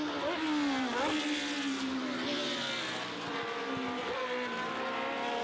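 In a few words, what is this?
race car engine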